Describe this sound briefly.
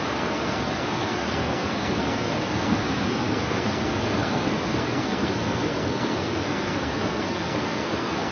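Sea surf breaking offshore and washing up the sand: a steady, even rush of water noise with no let-up.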